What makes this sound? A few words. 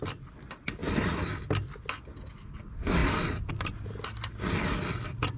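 chainsaw file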